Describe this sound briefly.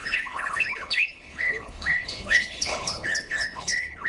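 Several caged white-rumped shamas calling together.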